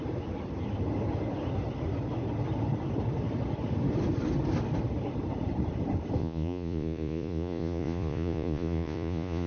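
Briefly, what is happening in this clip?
Passenger train running on the rails, heard from an open carriage window: a steady rumble of wheels on track mixed with rushing air.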